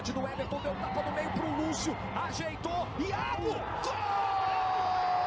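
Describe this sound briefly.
Football TV broadcast audio: a commentator calling the play over steady stadium background noise.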